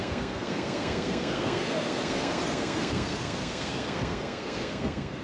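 Heavy hurricane storm surf crashing and churning against an eroded beachfront, a steady rushing roar of breaking waves with wind buffeting the microphone.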